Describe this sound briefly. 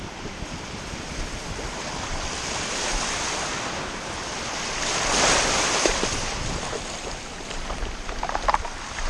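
Small surf waves washing in over a shallow sandy beach, with wind rushing over the microphone.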